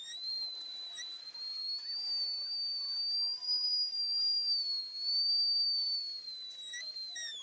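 Stainless-steel stovetop kettle whistling at the boil: one high, steady whistle that wavers slightly in pitch, grows louder in the middle and slides down in pitch near the end.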